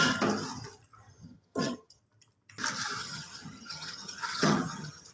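A spoon stirring and scraping thick beef masala with tomato paste in a pot as it fries (bhuna), with wet squelching from the sauce in short bouts.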